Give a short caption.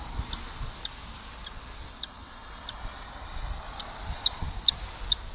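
Common kestrel calling.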